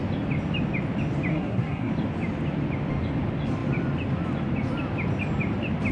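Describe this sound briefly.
Steady rushing noise throughout.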